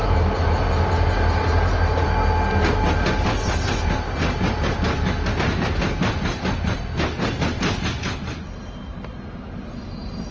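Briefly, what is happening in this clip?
Two diesel road-switcher locomotives approach and pass close by, their engines' low drone building up.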